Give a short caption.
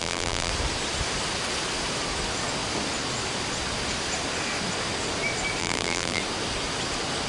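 Steady outdoor background hiss with a constant high-pitched tone.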